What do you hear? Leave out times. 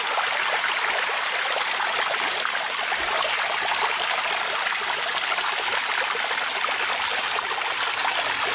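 Flowing stream water, running steadily and evenly throughout.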